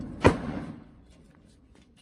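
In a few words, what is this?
firecracker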